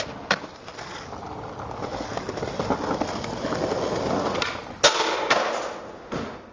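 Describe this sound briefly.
Skateboard wheels rolling over concrete.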